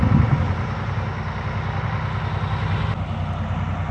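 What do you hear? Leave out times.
Medium-duty flatbed truck's engine running steadily at low revs as the truck drives slowly in.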